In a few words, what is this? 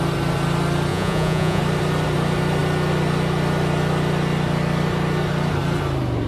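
mower engine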